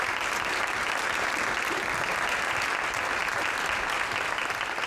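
Audience applauding: dense, steady clapping from many people, easing slightly near the end.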